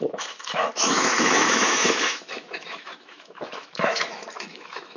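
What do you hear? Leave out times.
A person slurping instant ramen noodles.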